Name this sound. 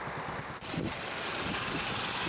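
locomotive engine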